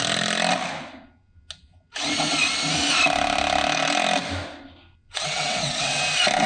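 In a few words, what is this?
cordless drill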